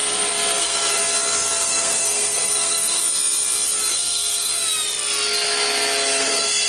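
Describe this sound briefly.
King table saw starting up and running, crosscutting a square wooden tube: a steady whine over the hiss of the blade in the wood.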